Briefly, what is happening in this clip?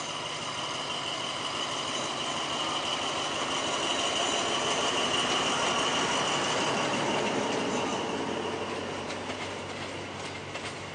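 A diesel-hauled passenger train departing at low speed.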